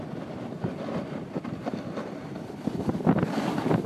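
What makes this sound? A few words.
snowboard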